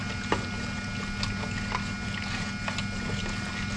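Paint stick stirring paint and water together in a small plastic bucket: faint, irregular taps and scrapes of the stick against the bucket, over a steady low hum.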